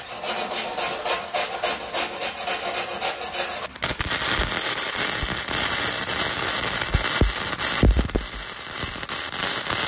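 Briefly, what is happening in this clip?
Electric welding arc laying a bead on a steel truck bumper.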